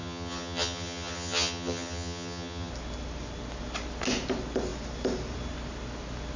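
Oracle cards being dealt and laid down on a table: a few soft card taps and slaps, single ones early and a quick cluster of several about two-thirds of the way through.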